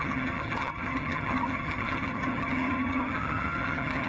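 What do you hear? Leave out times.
Prerunner race truck's engine running hard and steady at speed, with a slightly wavering note over a heavy rumble from driving on a rough desert dirt track.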